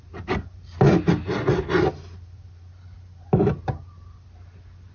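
Handling noise as an M1 Garand's trigger group is worked out of its wooden stock: metal scraping and rubbing against wood with clunks, loudest in a run of about a second starting a second in. Two short knocks follow past the middle.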